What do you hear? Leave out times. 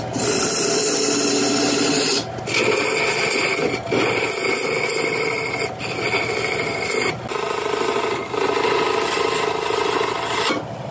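Woodturning on a wood lathe: a steady scraping hiss of wood being worked against the spinning workpiece, broken by many short gaps.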